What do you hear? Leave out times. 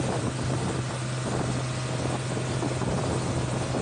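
Motorboat engine running steadily with a constant low hum, over the rush of water along the hull and wind on the microphone.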